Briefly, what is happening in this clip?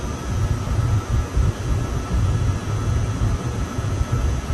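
Steady mechanical drone of running air-conditioning equipment: a wavering low rumble under thin steady whines.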